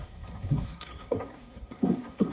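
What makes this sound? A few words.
footsteps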